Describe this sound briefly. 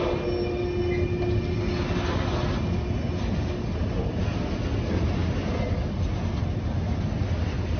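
Container freight train's wagons rolling past at close range: a steady low rumble of steel wheels on the rails, broken by irregular knocks and clatter.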